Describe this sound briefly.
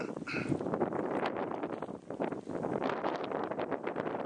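Wind buffeting the camera microphone in uneven gusts.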